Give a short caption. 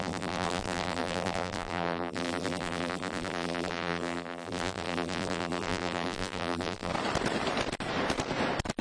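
Heavy celebratory gunfire: automatic weapons fired into the air in rapid, overlapping bursts, the shots running on almost without a break.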